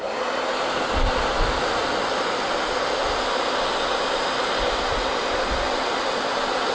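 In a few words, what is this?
hair dryer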